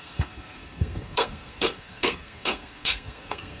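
Five sharp metallic hammer blows on a steel drift, evenly spaced at about two and a half a second after two lighter taps, driving the worn lower steering-head bearing cup out of a motorcycle headstock.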